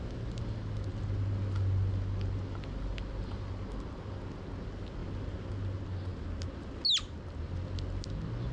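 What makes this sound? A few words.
sparrow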